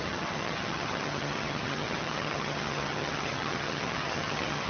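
River rapids rushing over rocks, a steady, loud rush of water.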